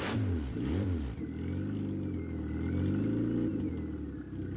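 1999 Neon 2.0 L SOHC four-cylinder on an engine test stand, just started and running through a stubby header, its revs rising and falling twice in the first second or so before settling. It won't settle into an idle, which the owner puts down to too much fuel pressure with no fuel pressure regulator fitted.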